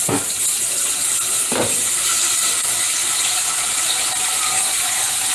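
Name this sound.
water tap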